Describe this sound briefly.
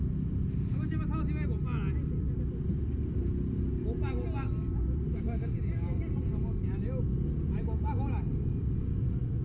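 Busy outdoor market ambience: a steady low rumble underlies scattered voices of nearby vendors and shoppers. The voices come and go a few times.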